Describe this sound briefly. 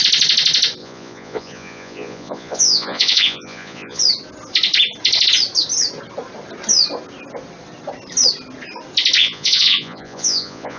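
Ciblek gunung (hill prinia) singing.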